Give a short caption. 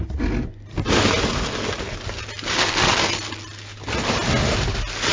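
Inflatable plastic air-pillow packing (Fill-Air Extreme) crinkling and rustling as it is handled and pulled out of a cardboard shipping box, in irregular bursts.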